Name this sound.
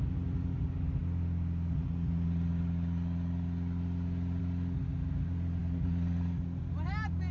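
car engine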